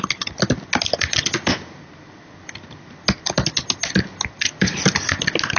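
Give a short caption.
Typing on a computer keyboard.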